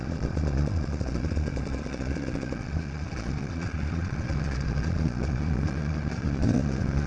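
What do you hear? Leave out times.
Dirt bike engine running under way along a dirt track, heard from the rider's seat.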